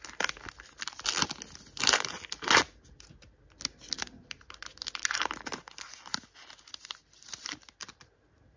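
Foil wrapper of a Topps Chrome trading-card pack being torn open and crinkled, in a string of irregular rips and rustles that die away about seven and a half seconds in.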